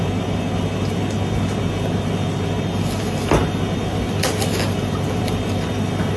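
Steady mechanical hum of kitchen equipment, with two sharp clicks about a second apart near the middle.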